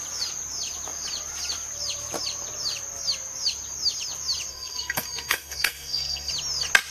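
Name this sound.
chopping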